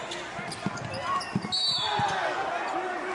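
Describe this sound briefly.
Many voices talking and shouting over one another in a large gym.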